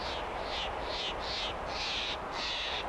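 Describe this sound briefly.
A bird calling: a quick series of about nine short, scratchy high notes that grow longer and louder.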